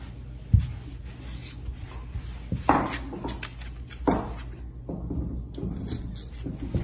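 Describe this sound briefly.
Soft rubbing and light knocks over a low steady hum.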